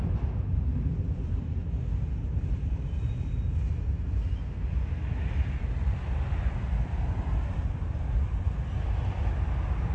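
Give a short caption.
BNSF freight train's cars rolling past on the rails: a steady low rumble with some wheel clatter.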